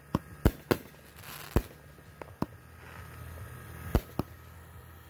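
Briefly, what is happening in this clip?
Aerial fireworks shells going off in a run of sharp bangs.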